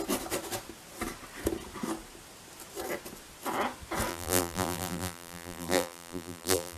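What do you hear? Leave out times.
Chef's knife cutting around the stem of a red bell pepper to take out the core and seeds: irregular short scraping cuts through the pepper's skin and flesh, with clicks of the blade against the cutting board.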